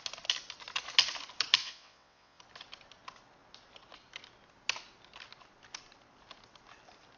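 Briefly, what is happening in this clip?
Typing on a computer keyboard.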